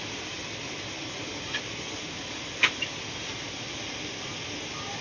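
Steady rush of a Boeing 777 airliner cabin's air and background noise, with a sharp click about two and a half seconds in and a fainter one just before, from a small plastic tube of hand-sanitizer gel being opened.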